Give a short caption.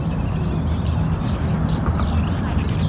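Outdoor ambience of many small birds chirping and twittering over a low steady rumble.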